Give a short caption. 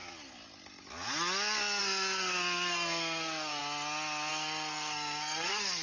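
Husqvarna chainsaw bucking logs.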